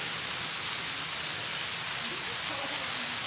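Heavy rain falling steadily: an even, unbroken hiss of rainfall.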